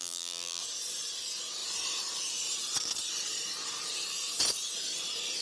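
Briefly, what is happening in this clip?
Gas torch flame hissing steadily as it heats the hub of a steel flat belt pulley to expand it and free the old pressed-in shaft.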